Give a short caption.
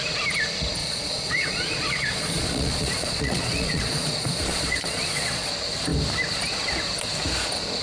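Outdoor ambience: a steady high insect drone throughout.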